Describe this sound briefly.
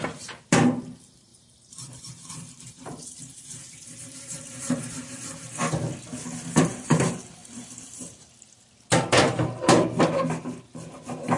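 A metal oil pickup tube being cleaned under a running stream of liquid, with a steady hiss of flow and repeated knocks and clatters as the tube is handled and scrubbed against a hard basin.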